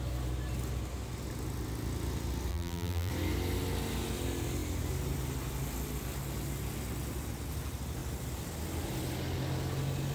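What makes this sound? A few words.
engine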